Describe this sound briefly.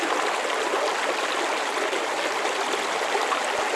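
A shallow stream running, a steady, even rush of flowing water.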